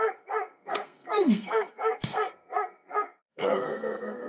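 A dog barking in quick, even yaps, about four a second for some three seconds, with two sharp clicks among the barks. A longer, noisier sound follows about three and a half seconds in.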